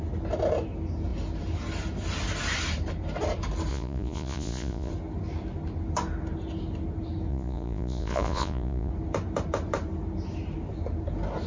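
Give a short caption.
Handling noise of a plastic mechanical bathroom scale being turned over and moved about on a surface: soft rubbing and scraping.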